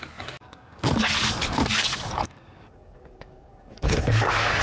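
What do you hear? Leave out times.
A car tyre rolling over and crushing plastic food packages and toys on asphalt: three separate bouts of cracking and crunching, the last with a low rumble under it.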